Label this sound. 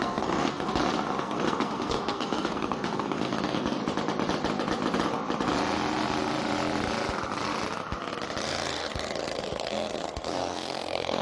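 go-kart engine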